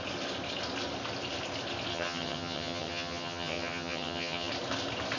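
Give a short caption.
Oil sizzling steadily around a whole black pomfret pan-frying at medium-high heat, with fine crackles and spits throughout.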